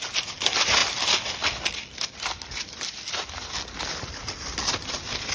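Footsteps crunching and rustling through dry fallen leaves, irregular crackles throughout.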